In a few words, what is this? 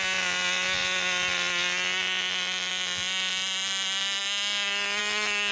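model airplane engine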